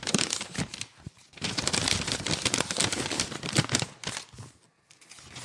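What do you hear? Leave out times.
Pages of a thick book being flipped and turned fast and hard by hand.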